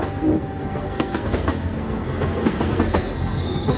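Train running on rails: a low rumble with a rapid, irregular clatter of wheel clicks, and a high, steady wheel squeal coming in near the end.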